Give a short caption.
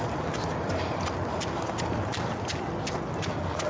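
Footsteps of someone walking on a paved path, over steady outdoor city background noise with faint distant voices.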